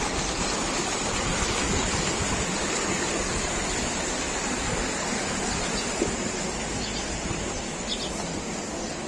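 Steady rush of water running down a shallow concrete channel, slowly fading. There are a couple of faint bird chirps near the end.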